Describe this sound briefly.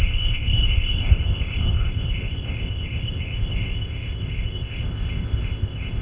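Steady low rumble and wind noise on board the MV Armorique car ferry under way.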